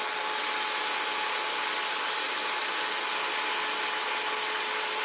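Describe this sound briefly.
Cuisinart electric hand mixer running steadily at high speed, its beaters whipping egg yolks and sugar in a glass bowl: an even motor whine over a constant whir.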